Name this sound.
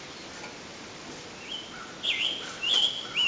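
bird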